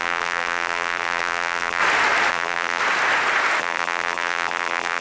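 Large congregation applauding, a steady, dense clapping throughout.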